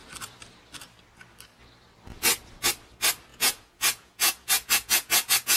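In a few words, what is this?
spray can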